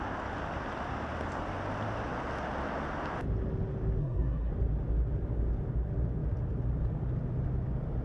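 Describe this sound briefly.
Heavy rain and running water with car tyres swishing through flooded streets: a dense, steady hiss.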